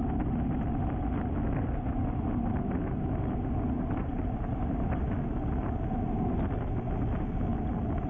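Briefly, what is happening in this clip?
Steady wind rushing over the microphone of a camera on a road bicycle at speed, with a constant drone of tyre and road noise beneath.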